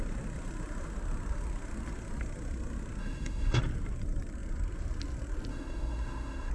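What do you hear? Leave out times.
Steady low rumble of road traffic.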